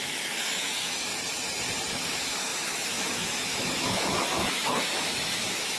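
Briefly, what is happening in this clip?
Handheld hair dryer blowing steadily on a wet dog.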